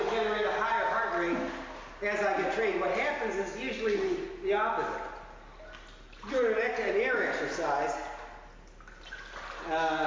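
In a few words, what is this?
water splashing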